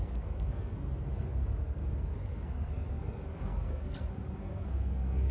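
Outdoor city ambience at night: a steady low rumble with faint distant voices.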